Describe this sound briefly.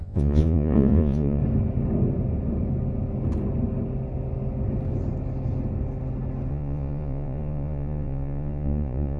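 Garbage truck engine running steadily outside, a low, even hum with a steady tone, heard from inside a parked car.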